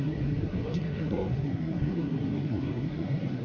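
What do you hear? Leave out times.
Steady jet airliner cabin noise heard from inside the cabin: the constant rush of engines and air, with a steady hum running through it.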